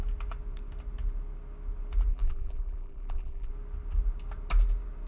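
Typing on a computer keyboard: a run of irregular key clicks, with one louder keystroke about four and a half seconds in, over a low steady hum.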